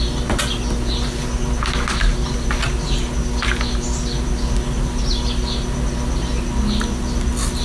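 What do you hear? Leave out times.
Clear plastic clamshell fruit container clicking and crinkling as small apples are picked out of it: a few sharp clicks.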